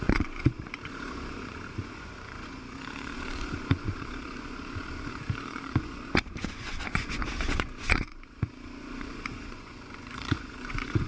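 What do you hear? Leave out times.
Dirt bike engine running at a steady trail pace, with frequent knocks and clatter from the bike jolting over the rough, rocky trail.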